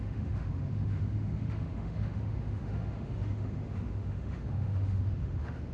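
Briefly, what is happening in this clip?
A steady low motor drone, like an engine heard at a distance, with faint light clicks scattered over it.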